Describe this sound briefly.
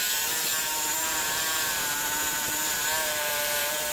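Angle grinder with a sanding disc grinding rust off a steel cleaver blade: a loud, steady motor whine over abrasive hiss, its pitch wavering as the disc bears down.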